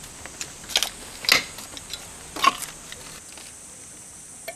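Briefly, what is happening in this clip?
A few sharp clinks and knocks of a long metal spoon against a dark glazed earthenware crock.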